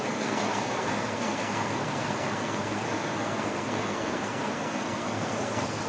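Steady room noise: an even hiss with a faint low hum, with no distinct events.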